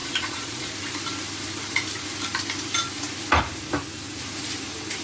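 Steak frying in a pan, a steady sizzle. A few light clicks come in the middle, then one sharp knock about three and a half seconds in, as the ceramic bowl of dip is set down on the wooden chopping board.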